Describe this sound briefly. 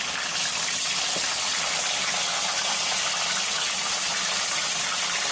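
Starch-dusted crab frying in hot oil in a wok, a steady, loud sizzle.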